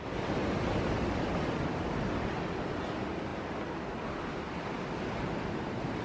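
Steady rush of surf on the shore, mixed with wind on the microphone, swelling up in the first second and then holding steady.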